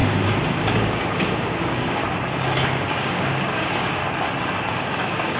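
Steady mechanical running noise with a low hum that fades after about a second and a half, as water pours into a dough mixer's bowl of flour.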